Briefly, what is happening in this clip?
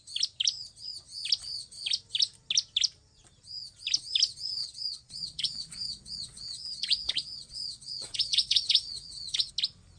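Bar-winged prinia (ciblek) singing: fast, high, chattering phrases of rapidly repeated notes, broken now and then by short pauses.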